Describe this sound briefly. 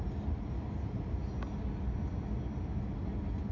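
Airliner cabin noise during the descent on final approach: the jet engines and the airflow make a steady, loud rumble with a low hum running through it.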